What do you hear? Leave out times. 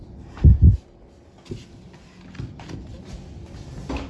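Scattered clicks and knocks.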